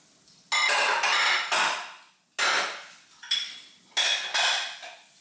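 Metal cookware and utensils being handled on a stovetop: about seven sharp clanks and knocks of pans and utensils at irregular intervals, each ringing briefly.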